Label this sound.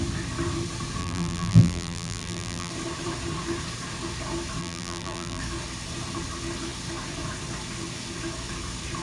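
water tap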